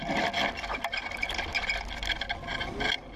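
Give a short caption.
Small off-road vehicle driving fast over dirt, its fat tyre and frame heard up close with a steady high whine over the rush of tyre and wind noise.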